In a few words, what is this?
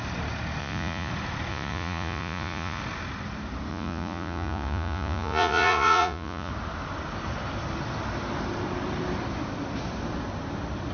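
truck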